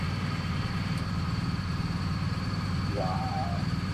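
Ducati Diavel for Bentley's 1158 cc V4 engine idling steadily on its first run after uncrating, an even fast low pulse. A brief voice sound comes about three seconds in.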